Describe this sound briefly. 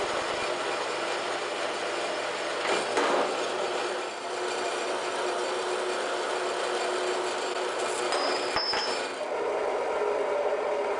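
Horizontal metal-cutting bandsaw sawing through a block of hot-rolled steel, a steady, even noise of blade on metal.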